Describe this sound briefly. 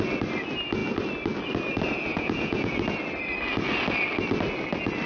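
Fireworks display.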